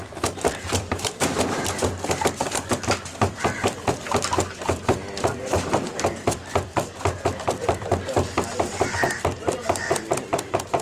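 Freshly slaughtered chickens thrashing in a plastic barrel, their wings beating against its sides in quick uneven knocks, several a second: the birds' death throes after the cut.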